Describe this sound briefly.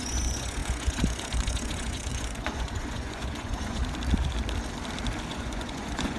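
Wind rumbling on the phone's microphone and road noise from a bicycle being ridden over the street, with a few sharp clicks and rattles from bumps along the way.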